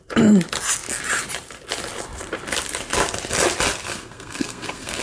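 Plastic shrink-wrap being cut and peeled off a cardboard box of paint pens, crinkling and tearing in irregular bursts.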